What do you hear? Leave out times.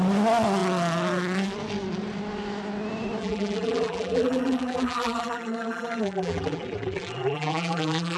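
WRC Rally1 cars, a Ford Puma and a Hyundai i20 N, with 1.6-litre turbocharged four-cylinder engines, driven flat out on gravel stages. Engine pitch climbs and drops through gear changes and lifts.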